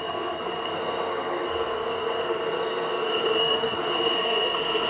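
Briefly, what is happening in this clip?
A train led by two GE AC4400CW diesel locomotives approaching and growing steadily louder. A steady, high-pitched wheel squeal rings over the running noise as the wheels take the curve.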